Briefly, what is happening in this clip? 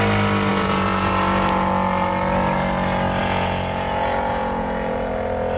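A 1/4-scale Spitfire radio-controlled model flying overhead, its motor and propeller droning steadily, the pitch rising and falling slowly as it circles.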